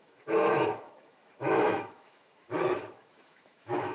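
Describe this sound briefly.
Male lion roaring: a bout of about eleven calls, the first few long and full.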